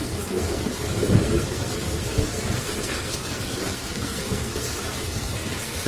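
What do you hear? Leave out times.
Steady rain pattering on broad leaves, with sharp ticks of single drops now and then.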